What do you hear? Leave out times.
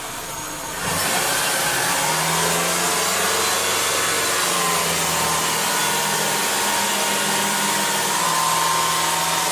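Subaru Baja's flat-four engine idling with the A/C running, the compressor cycling on a partial 12-ounce refrigerant charge.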